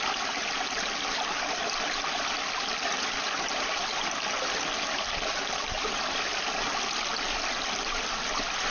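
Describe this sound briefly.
Goldfish aquarium's aeration and filter: a steady trickle and bubbling of water from rising air bubbles and the filter's flow.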